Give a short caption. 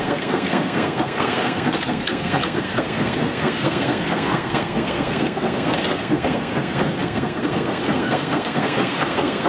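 A heritage train carriage running along the track, heard from an open carriage window: a steady rolling rumble of wheels on rail with rattling and clicks.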